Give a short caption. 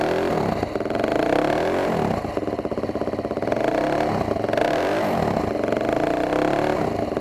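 Single-cylinder four-stroke engine of a KTM 250 EXC-F dirt bike running, freshly rebuilt top end being run in. It is revved up and down over and over.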